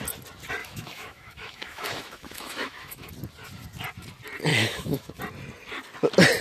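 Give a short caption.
German shepherd giving short barks and yips in rough play.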